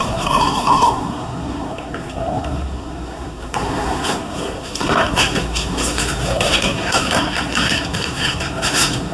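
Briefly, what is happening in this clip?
Light dripping and handling sounds on a metal workbench.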